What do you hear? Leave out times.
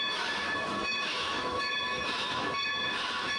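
Train running through a rock tunnel: steady rolling noise of wheels on rail, echoing in the tunnel.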